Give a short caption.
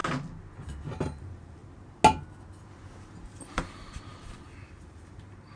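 Handling noise from small objects: a handful of sharp knocks and clinks.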